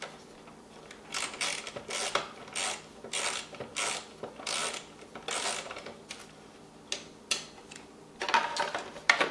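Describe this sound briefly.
Screwdriver turning screws out of an espresso machine's plastic housing.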